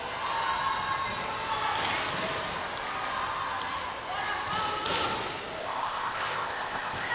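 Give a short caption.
Sports hall ambience: background voices chattering throughout.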